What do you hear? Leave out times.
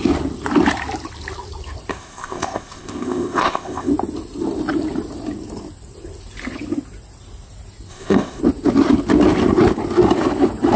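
Water trickling and splashing in short, irregular bouts, with a few sharp knocks and rustles of handling.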